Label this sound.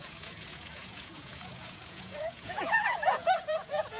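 running water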